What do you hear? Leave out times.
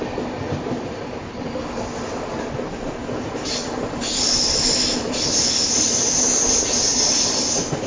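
Express train running through a curve: a steady rumble from the wheels on the rails, with high-pitched flange squeal from the wheels on the curve.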